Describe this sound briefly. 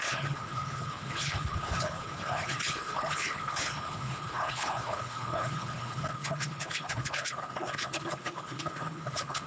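Putty knife scraping and tapping on square steel tubing as it spreads two-part polyester filler over welded joints: irregular scrapes and clicks.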